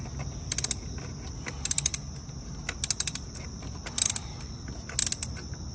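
Ratchet wrench clicking in short quick runs, about once a second, as it is swung back and forth on a socket extension to torque down a freshly hand-threaded spark plug.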